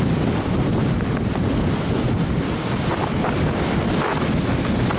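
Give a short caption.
Airflow buffeting the microphone of a Sony HDR-AS15 action camera riding on a Bird of Time RC sailplane in gliding flight: a steady, low rush of wind noise with no motor.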